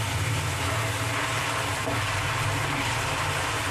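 Small pieces of raw chicken sizzling in hot oil in a pan, a soft steady frying hiss that swells a few times.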